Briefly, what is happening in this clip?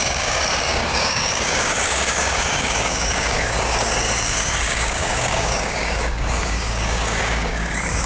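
Subotech RC car's electric motor and gears whining, the pitch rising and falling as the throttle is worked.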